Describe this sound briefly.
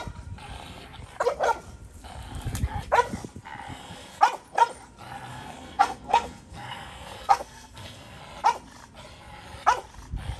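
American bulldog barking at the helper hidden in a protection blind.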